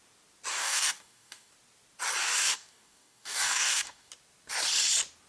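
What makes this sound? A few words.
knife cutting paper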